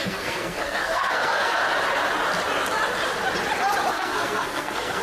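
Audience laughing and giggling, many voices together, swelling about half a second in.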